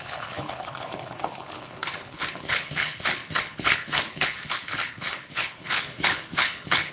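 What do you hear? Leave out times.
Water poured onto instant broth powder in a plastic measuring jug.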